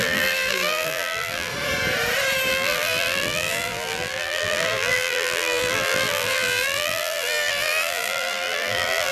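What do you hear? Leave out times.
Several 1/10-scale nitro RC touring cars racing, their small two-stroke glow engines running at high revs, the overlapping pitches rising and falling as the cars accelerate and slow through the corners.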